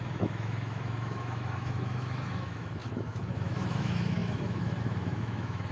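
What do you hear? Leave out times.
Motorcycle engine running steadily under way, heard from the rider's seat.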